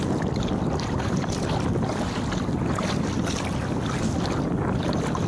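Wind buffeting the microphone, with water splashing and lapping against a kayak's hull as it is paddled through choppy water.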